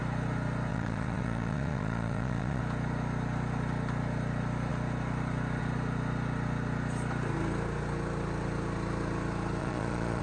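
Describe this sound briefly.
13-horsepower engine of a high-pressure sewer jetting machine running steadily while driving the jetting pump, which puts load on the engine.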